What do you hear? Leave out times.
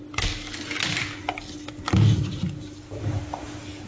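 Irregular plastic clicks and taps from hands handling the body of a Parkside PSSA 4 B2 cordless screwdriver.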